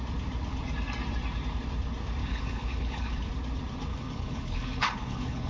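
A heavy engine idling steadily in a low drone, with a single sharp click about five seconds in.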